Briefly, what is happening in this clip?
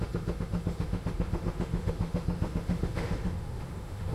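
Narrow-gauge steam tank locomotive No. 8 of the Vale of Rheidol Railway, Llywelyn, a 2-6-2T, working a train with a steady rhythmic exhaust beat.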